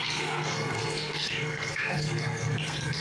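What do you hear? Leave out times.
Batter-coated chicken pieces, freshly added, deep-frying in hot oil in a kadhai: a steady sizzle with scattered crackles. A low steady hum runs underneath.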